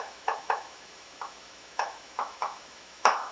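Chalk writing on a chalkboard: a string of quick, irregular taps and short strokes as the letters are put down, with two longer scrapes a little past three seconds in.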